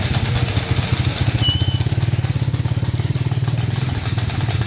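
Motorcycle engine running steadily at low revs, a fast, even pulsing hum. A short, thin high tone sounds briefly about one and a half seconds in.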